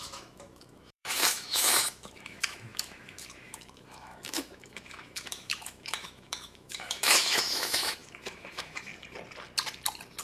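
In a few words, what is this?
chewing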